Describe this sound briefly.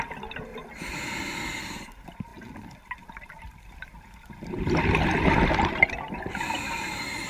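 Scuba diver breathing through a regulator underwater.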